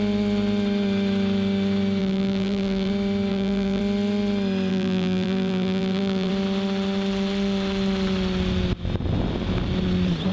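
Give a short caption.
Multirotor drone's electric motors and propellers humming steadily in flight.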